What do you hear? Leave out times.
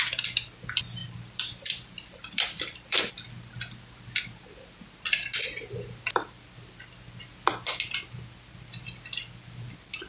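Plastic and metal parts of a Metal Composite Zeta Plus action figure clicking and knocking as the figure is handled and transformed into its Waverider mode: scattered sharp clicks.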